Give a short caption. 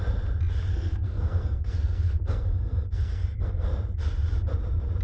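A man breathing heavily and fast in fear, a quick run of ragged in-and-out gasps, over a steady low drone.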